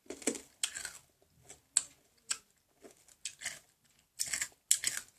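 Chewing and sucking on a Toxic Waste sour hard candy close to the microphone: a string of short, sharp mouth clicks and crunches at irregular intervals.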